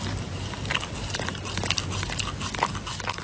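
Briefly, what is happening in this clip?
A dog chewing and pawing at a paper tissue over its muzzle.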